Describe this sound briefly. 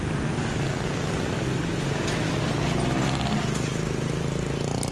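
Busy city-intersection traffic: motorcycles and cars running and pulling through, a steady engine rumble.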